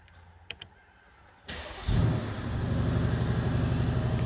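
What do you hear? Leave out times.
Mercedes-Benz CLS63 AMG's 5.5-litre biturbo V8 starting from the push button, heard from inside the cabin: a few light clicks.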